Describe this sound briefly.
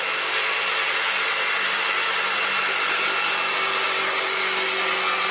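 Black+Decker corded jigsaw running without a break, its small curve-cutting blade sawing through plywood along a curved line.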